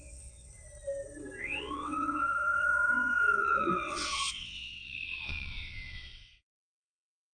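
Emergency vehicle sirens wailing, their pitch sliding slowly down and up in overlapping sweeps, cutting off abruptly about six and a half seconds in.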